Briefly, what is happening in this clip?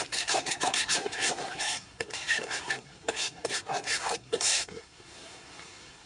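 Metal spoon stirring and scraping inside an aluminium camping pot.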